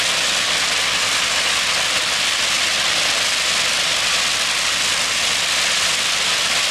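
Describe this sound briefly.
High-pressure water jet from a hydro-blasting lance hissing steadily as it strips epoxy paint striping off asphalt, with a faint low engine hum underneath.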